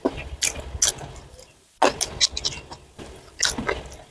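Close-miked chewing of jengkol balado (jengkol beans in spicy chili sauce), with a handful of sharp crunches and mouth clicks at irregular intervals.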